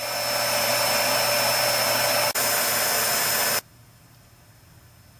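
Bagless upright vacuum cleaner switched on, its motor spinning up over about a second and then running steadily. The sound drops out for an instant once and then cuts off suddenly about three and a half seconds in.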